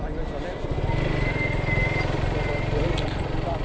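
Motorcycle engine running steadily as the bike rides along at low speed, with road and wind noise.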